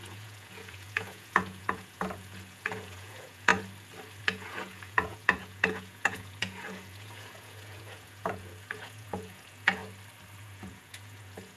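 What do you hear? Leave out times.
Wooden spatula stirring chili sauce frying in a deep nonstick pan, knocking and scraping against the pan in quick runs over a steady sizzle.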